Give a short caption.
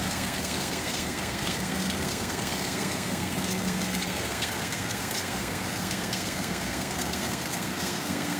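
Steady rain falling and pattering on surfaces.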